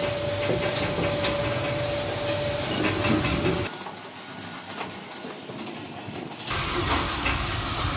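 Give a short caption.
'Dachs' wood-chip conveyor running: a steady mechanical hum with a whine from the drive, and wood chips rattling and hissing as they are scraped along.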